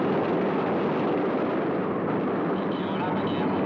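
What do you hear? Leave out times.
Steady, heavy drone of a B-17 bomber's four radial piston engines, with indistinct voices coming through it at times.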